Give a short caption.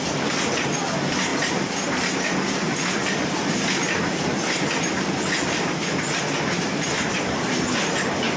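High-speed paper cup forming machine running: a steady, fast mechanical clatter from its turret and forming stations.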